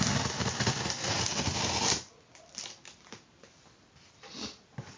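Cardboard parcel of books being opened by hand: about two seconds of loud crinkling and tearing of packaging, stopping abruptly, then quieter handling with a few light knocks.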